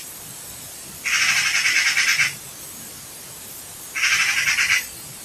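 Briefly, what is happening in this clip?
Eurasian magpies chattering.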